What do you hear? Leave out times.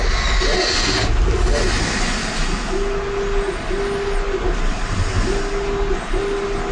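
Soft handling sounds as an RC rock crawler is set down on corner-weight scale pads on a workbench.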